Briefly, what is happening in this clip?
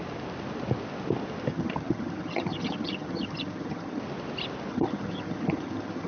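Eurasian tree sparrows giving short high chirps in two quick clusters. Scattered irregular taps and knocks come between the chirps.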